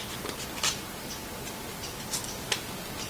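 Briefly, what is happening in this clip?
Folded paper of an origami ninja star being handled as its two pieces are pushed together and the flaps tucked in: faint rustling with a few sharp crackles.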